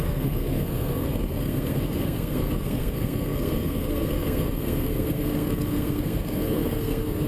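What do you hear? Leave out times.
Cabin noise inside an Audi TT RS Plus Roadster accelerating at high speed. The turbocharged 2.5-litre five-cylinder engine's note climbs slowly in pitch under loud, steady wind and road noise.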